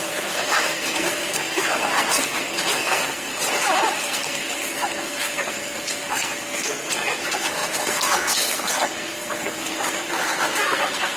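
Two-week-old Labrador puppies suckling at their mother: soft wet clicking and smacking, with a few small squeaks and grunts.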